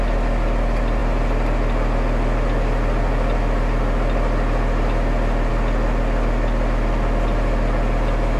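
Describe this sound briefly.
Concrete mixer truck's diesel engine running steadily, turning the drum to discharge concrete down the chute.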